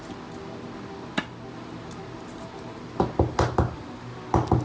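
Hard plastic card holder clicking and tapping: one light click about one and a half seconds in, then a quick run of four sharp taps and two more near the end.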